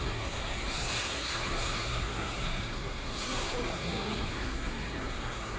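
Electric radio-controlled cars running on a tile floor: a high-pitched motor whine and tyre hiss that swells three times as the cars speed up, with short rising whines.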